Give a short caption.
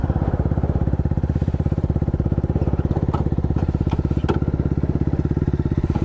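Motorcycle engine running steadily at an even pitch.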